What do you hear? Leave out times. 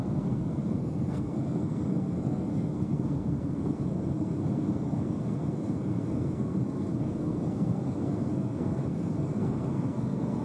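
Steady cabin roar inside a Boeing 757-200 in flight: engine and airflow noise heard from a window seat over the wing.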